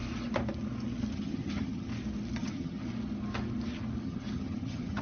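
Rice noodles with vegetables sizzling in a wok as they are tossed and stirred, with scattered clicks and scrapes of the utensil against the pan over a steady low hum.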